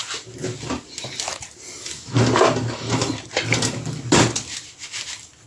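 Hands working on a kitchen worktop: scattered light clicks and knocks, with two sharper knocks about two and a half and four and a half seconds in, the second the loudest.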